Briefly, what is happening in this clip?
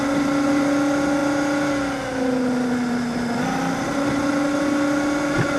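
The electric motor and drivetrain of a radio-controlled Traxxas car whine, picked up close by a camera mounted on the car. The pitch rises and falls several times as the car speeds up and slows down, and holds high for long stretches.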